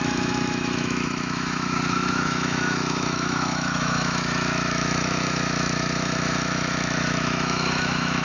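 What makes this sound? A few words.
sprayer engine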